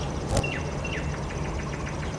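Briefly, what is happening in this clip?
Night-time street ambience.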